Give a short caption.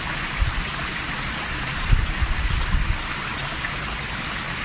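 Floodwater rushing over a waterfall and down white-water rapids: a steady, even rush.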